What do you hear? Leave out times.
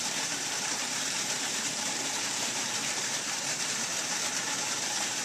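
Food processor motor running steadily, its blade chopping tomatoes, sun-dried tomatoes and onion with water and olive oil into a raw marinara. An even whirring hiss that does not change speed.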